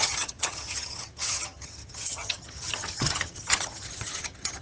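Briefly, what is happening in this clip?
Scissors cutting through a sheet of paper: a run of irregular snips, with paper rustling between the cuts.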